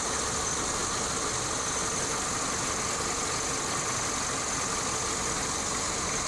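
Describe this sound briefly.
Citroën C5 (first-generation facelift, 2.0-litre) engine idling steadily, heard from outside at the front grille.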